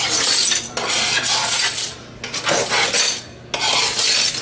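A metal spoon scraping and rattling around a kitchen sink basin and drain, digging out broken glass, in about four rasping passes with short pauses between them.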